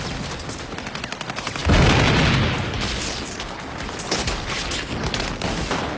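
Rapid gunfire, rifle and machine-gun shots in quick succession throughout. A heavy explosion comes about one and a half seconds in and dies away over a second or so.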